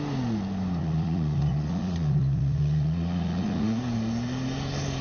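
SUV engine straining at full throttle up a steep dry-sand climb, the revs sagging early and climbing back up near the end. Tyres churning loose sand add a steady hiss underneath.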